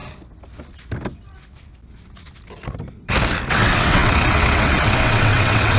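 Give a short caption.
A power tool working on the rusted sheet metal of the old truck body.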